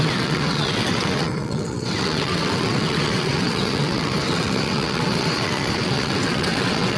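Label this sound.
ambient noise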